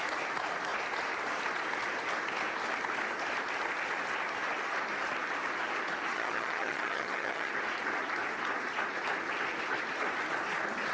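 An audience applauding with dense, steady clapping.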